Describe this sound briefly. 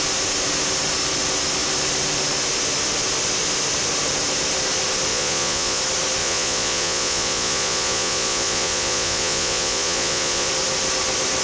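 T-Rex 600 RC helicopter heard up close from its onboard camera: a steady, loud high-pitched whine of the motor, gears and rotors in flight.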